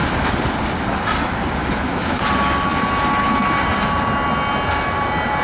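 Freight train's last wagons rolling away over the track, a steady rush of wheel and rail noise. About halfway through, a steady high-pitched tone of several pitches comes in and holds.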